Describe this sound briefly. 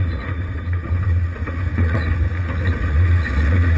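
1988 Jeep Wrangler YJ crawling over loose rock: a steady low engine rumble, with scattered knocks and rattles from the tyres and body on the stones.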